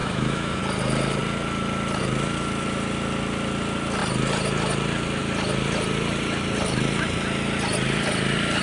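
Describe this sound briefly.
Lure-coursing machine's motor running steadily as it pulls the lure line around the course.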